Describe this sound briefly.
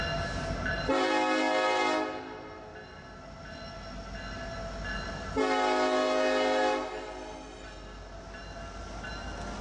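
Norfolk Southern SD70ACe diesel locomotive's horn sounding five blasts.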